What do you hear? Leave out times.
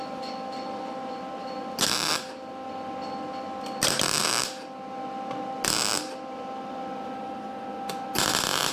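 Body hammer beating the steel seat pan of a 1975 Suzuki TS250 back into shape.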